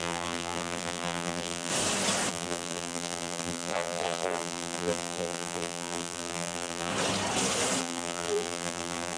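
Kitchen faucet running steadily into a sink, with a few sharp clinks about four seconds in.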